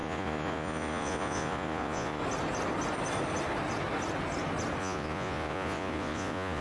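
A steady, broad rumbling noise that eases slightly over the last few seconds, with a short high chirp repeating about three times a second above it.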